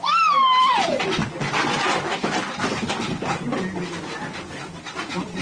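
A short, high, falling cry in the first second, then a Boston terrier panting quickly and irregularly.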